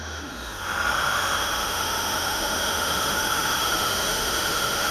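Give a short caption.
Ingersoll Rand 185 rotary-screw air compressor running on its John Deere diesel.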